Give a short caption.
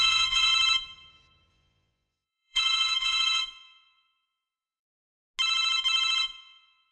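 Red corded telephone ringing.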